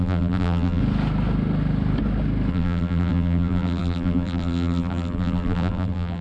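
Small outboard motor on a Solo Skiff running steadily under way, with water rushing along the hull. About five and a half seconds in it is throttled back toward idle and the sound drops.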